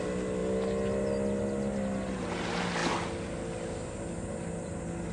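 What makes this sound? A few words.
boat engine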